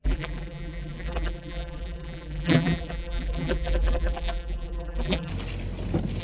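Car engine running low and steady, heard from inside the cabin. Scattered sharp clicks and taps come over it, with a louder cluster about two and a half seconds in.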